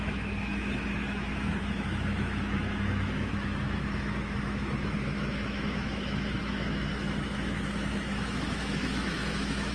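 N scale model railroad layout in operation: a steady low hum over an even hiss, unchanged as the model locomotive passes close by.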